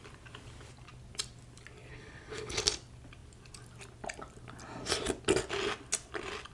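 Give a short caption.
Close-miked chewing and wet mouth sounds of someone eating tomato soup.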